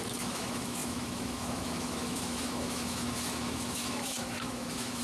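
Eating sounds: a fork clicking and scraping in a molded fiber bowl, with chewing, a few short clicks in the second half. A steady hum from the room runs underneath.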